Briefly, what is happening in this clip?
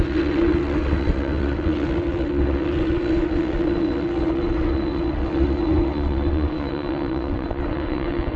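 Jet airliner engines running at taxi power: a steady low rumble with a constant droning tone.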